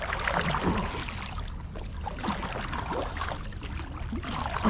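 Water sloshing and splashing around the hull of a small boat moving along a river bank, over a steady low rumble, with a louder thump near the end.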